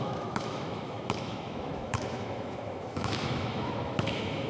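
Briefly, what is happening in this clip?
A hand slapping a volleyball again and again as it is kept up overhead with one hand.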